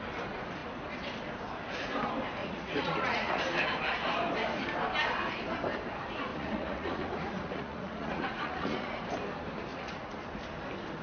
Recording in front of two bars (Dirty Onion and Thirsty Goat), queues of people waiting to go in, passersby’s, and bar chatter. This is a day before Lockdown 2 in Belfast.
County Antrim, Northern Ireland, United Kingdom, October 2020